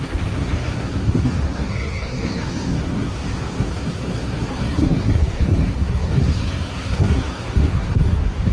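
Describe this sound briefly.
Small waves washing onto a beach.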